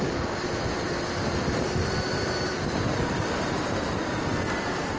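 Electric ducted fan of a Freewing Hawk RC jet running on landing approach: a thin whine of a few steady tones that shift slightly about halfway through, under heavy wind rush and buffeting on the onboard microphone.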